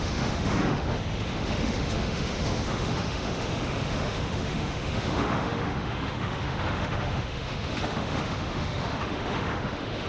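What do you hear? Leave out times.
Wind buffeting the microphone over water rushing and splashing past the fibreglass hulls of a Hobie 16 catamaran sailing fast. A few louder splashes stand out briefly.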